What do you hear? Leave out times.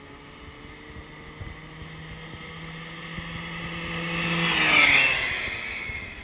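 Yamaha Jog R 50cc two-stroke scooter engine at full throttle, heard from a distance.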